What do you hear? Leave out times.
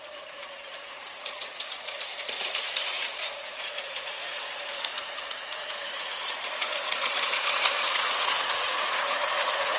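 Gas-fired live-steam garden-railway locomotive running.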